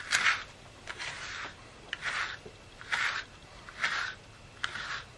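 A brush drawn again and again through a cat's fur: a rhythmic series of short hissing strokes, about one a second.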